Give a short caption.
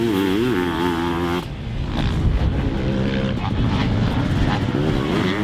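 Sidecarcross racing outfits' motocross engines revving hard on a dirt track. The pitch rises and falls over and over as the riders accelerate, shift and back off, with a few sudden changes in level.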